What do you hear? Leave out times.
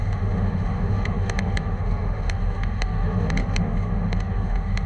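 Wind rushing over a bike-mounted camera's microphone together with road and tyre rumble from a road bicycle riding at race speed, with scattered sharp clicks and knocks from the bike and mount.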